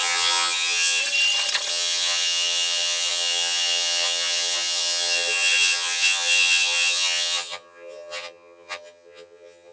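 Benchtop table saw running and cutting along a long wooden board, a loud whine with a steady tone through it. The noise stops abruptly about seven and a half seconds in, leaving a faint tone and a few clicks.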